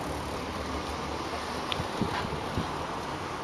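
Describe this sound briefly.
Street traffic at a city intersection: cars passing, a steady noise with a few brief faint clicks now and then.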